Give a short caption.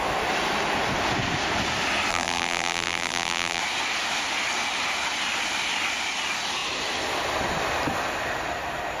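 Freight train of open box wagons rolling past close by, with steady wheel-on-rail rumble, clatter and a steady high ringing.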